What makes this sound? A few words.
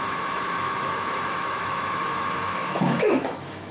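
drill press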